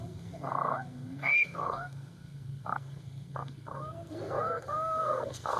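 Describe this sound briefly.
Grey francolin calling.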